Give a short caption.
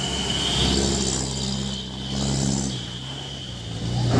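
Loaded diesel truck engine labouring up a steep climb in low gear, its note rising and falling as it pulls.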